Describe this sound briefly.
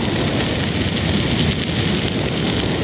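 Fat sizzling in a steel griddle pan over a wood fire: a steady hiss with fine crackles.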